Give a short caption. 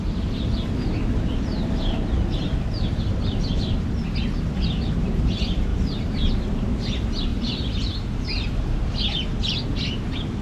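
Small birds chirping in quick, short high notes, many in a row, over a steady low outdoor rumble.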